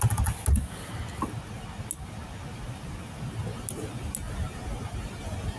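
Computer keyboard typing: a quick run of key presses in the first second, then three single clicks a second or two apart.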